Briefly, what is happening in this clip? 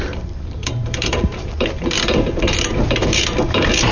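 Socket ratchet clicking in short, irregular runs of back-strokes as it tightens the nut on a sway bar end link stud.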